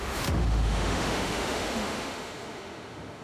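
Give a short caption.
A person plunging into a lake from height.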